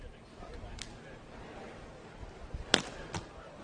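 A beach volleyball struck by players' hands and arms during a rally: a faint smack about a second in, then two sharp, loud smacks in quick succession about three seconds in, over a low murmur of an outdoor stadium.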